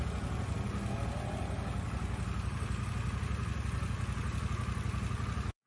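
Harley-Davidson Pan America's V-twin engine idling steadily, a low pulsing rumble. It cuts off suddenly near the end.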